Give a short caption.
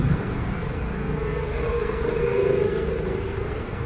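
Street traffic: motor scooters and cars passing close by on a narrow street, their small engines rising and fading in turn over a steady background rumble.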